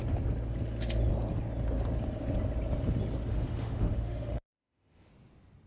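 Sportfishing boat's engine running under way: a loud, steady low drone with wind on the microphone and a few sharp clicks. It cuts off abruptly about three-quarters of the way through, leaving only a faint short hiss that fades away.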